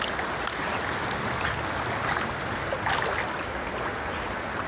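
River water rushing and lapping close to the waterline, a steady wash of noise with a few small splashes and sharp clicks, the sharpest about two thirds of a second in.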